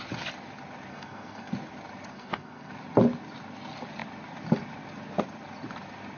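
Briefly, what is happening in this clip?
Electric-motor cow-dung log extruder running steadily, its belt-and-pulley screw drive humming while it pushes out a log of dung.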